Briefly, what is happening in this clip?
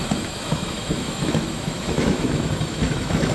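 Car driving: a steady, loud, low rumble of road and engine noise.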